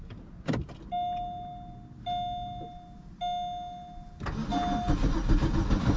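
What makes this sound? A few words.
car starter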